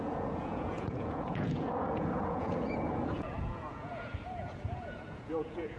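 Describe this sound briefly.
Football being kicked, with sharp irregular thuds of the ball struck and hitting the pitch boards.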